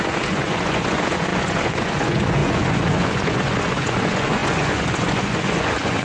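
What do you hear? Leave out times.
Heavy cloudburst rain pouring onto a flooded street, a steady dense hiss of drops splashing into standing water.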